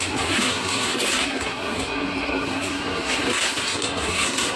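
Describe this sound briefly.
Paper and plastic rustling and crinkling as stuffing paper is pulled out of a new handbag, with a few sharp clicks of handling, over a steady background hum.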